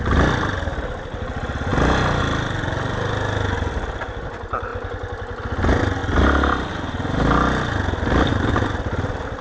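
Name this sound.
motorcycle engine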